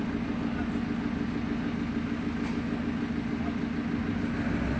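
Diesel engine of heavy construction machinery running with a steady low drone.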